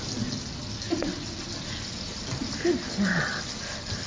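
Water trickling in a stone baptismal font, with faint murmured voices and a single faint click about a second in.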